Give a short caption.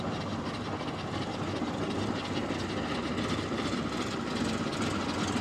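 A steam locomotive working hard as its train approaches and passes, a dense steady rush of steam and exhaust.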